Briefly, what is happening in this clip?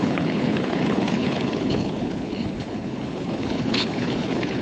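Fat-tyred electric bike riding through deep snow: a steady rumble of the tyres churning snow mixed with wind buffeting the microphone, with scattered light ticks throughout.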